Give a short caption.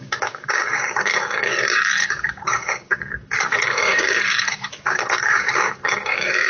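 8 mm steel balls rattling and clicking through a small 3D-printed plastic marble run as its screw lift is turned by hand, a continuous clatter of rolling balls and plastic-on-steel clicks with a couple of brief pauses.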